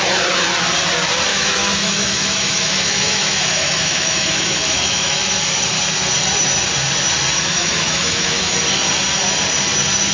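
Quadcopter's four electric motors and propellers running fast with a high-pitched whine as it lifts off and hovers. The whine slides down in pitch over the first few seconds, then holds steady.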